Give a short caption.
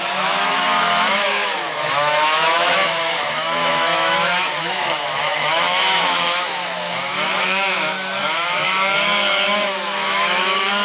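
Gas chainsaws carving wood, their engines revving up and down without a break.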